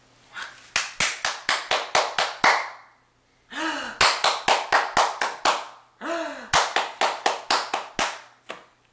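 Hands clapping quickly, in three bursts of about seven or eight claps each at roughly four to five claps a second, with a short voice sound just before the second and third bursts.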